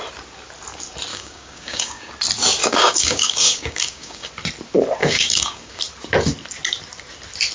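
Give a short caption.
Two people eating rice and curry with their hands: chewing, with fingers mixing and scooping rice on steel plates, in irregular short bursts.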